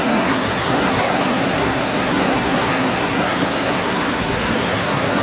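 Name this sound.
weir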